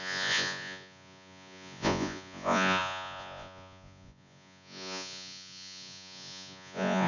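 A person's breathy sighs or moans, two of them, each falling in pitch, with a soft breath between them. Two sharp clicks come in the first couple of seconds and are the loudest sounds.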